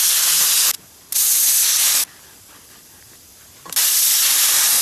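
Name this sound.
airbrush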